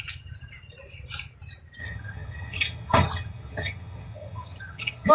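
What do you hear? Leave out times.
A hushed gathering with faint scattered clicks and a low rumble that fades out.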